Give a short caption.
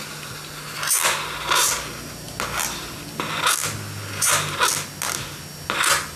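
Felt-tip marker drawing on a large sheet of paper: a string of short scratchy strokes, some with a slight squeak, coming in irregular bursts as lines, small circles and a spiral are drawn, over a faint steady hum.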